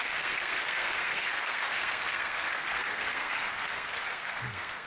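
Audience applauding, a steady clapping that tapers off near the end.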